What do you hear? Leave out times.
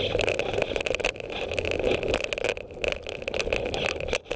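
Scooter rolling along a concrete footpath: a steady rumble from the small wheels on the pavement, broken by frequent sharp rattles and knocks as it runs over cracks and joints.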